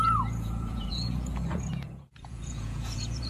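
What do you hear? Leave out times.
Outdoor ambience of small birds chirping.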